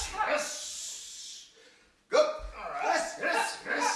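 Loud shouted drill cues, twice, each a short call trailing off into a long hissing "sh", like "rush".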